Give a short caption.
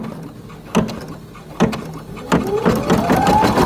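Brother PE800 embroidery machine starting a design.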